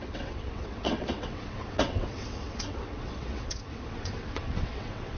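About ten light clicks and knocks, unevenly spaced, over a steady low hum.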